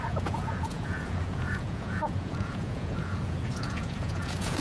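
A small flock of poultry making short, repeated calls over a steady low rumble, with a sharp knock about two seconds in and a louder one near the end.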